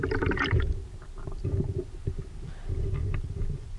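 Water sloshing and churning around a camera held half in and half out of the sea, muffled as if through its waterproof housing, with a few dull knocks as the freediver ducks under the surface.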